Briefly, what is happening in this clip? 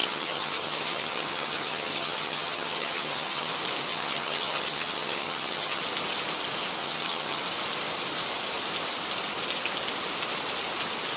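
Steady rain falling: an even, unbroken hiss made of many fine drop ticks, with no breaks or swells.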